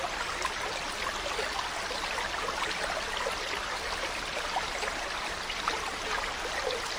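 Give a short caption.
Flowing water running steadily, the sound of a stream, without pause.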